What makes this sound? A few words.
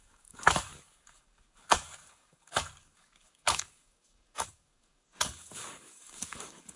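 axe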